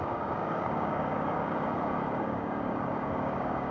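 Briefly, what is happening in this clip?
MV Agusta Brutale Rosso 800 three-cylinder engine running at a steady, even speed while riding, a faint, even drone mixed with road and air noise.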